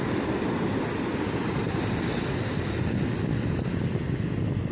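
Wind buffeting the microphone in a low, fluttering rush, with surf washing on the shore behind it.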